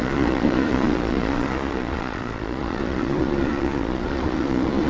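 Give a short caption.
Keio Line electric commuter train running over a level crossing, its wheels clattering on the rails as it passes close.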